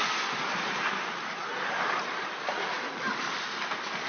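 Ice hockey arena noise heard from the stands: a steady wash of skates on the ice and chatter from the crowd, with a few light knocks and one sharp crack near the end.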